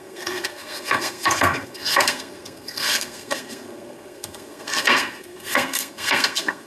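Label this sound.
knife chopping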